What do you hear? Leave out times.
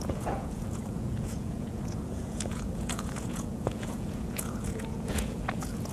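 A boy eating soft rice-flour pitha by hand: chewing with many small wet smacks and clicks of the mouth, over a steady low hum.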